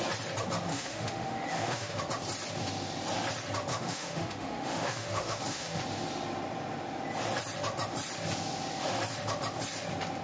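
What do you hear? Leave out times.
Vertical packing machine with a four-head weigher running, packing powder into bags: a steady machine hum with frequent clicks and clacks from its moving parts.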